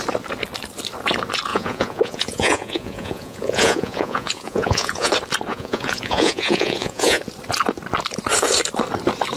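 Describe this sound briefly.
Close-miked eating of saucy braised meat: irregular bites, wet chewing and lip smacks with sharp clicking noises in between.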